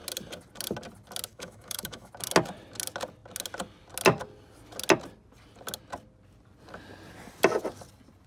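Hand ratchet with an extension tightening the throttle body's mounting bolts, clicking in quick irregular runs for about five seconds, then only a few single clicks and knocks of the tool.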